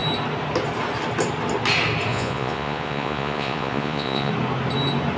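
Lemon squash syrup simmering in a small steel saucepan, its last boil before it is done: faint bubbling with a few light ticks, over a steady low hum.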